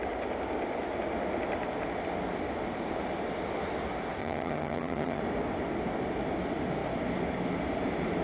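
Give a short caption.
An EP07 electric locomotive hauling passenger coaches draws up along the platform and rolls past, its running noise and wheel rumble growing steadily louder as the coaches go by.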